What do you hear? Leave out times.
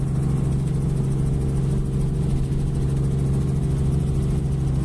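Engine and rotor of a small open-cockpit rotorcraft running steadily at high power during its take-off roll, heard from on board as a loud, unchanging drone.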